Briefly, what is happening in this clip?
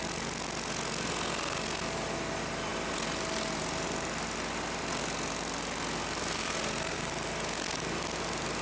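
Toro STX-38 stump grinder running hard, its toothed cutting wheel grinding into a tree stump and throwing wood chips: a steady engine drone under a continuous rasping grind. The engine pitch sags briefly a couple of times late on as the wheel bites in.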